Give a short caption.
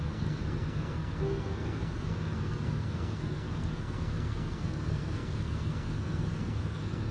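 Steady low machine drone of paint spray booth equipment running continuously.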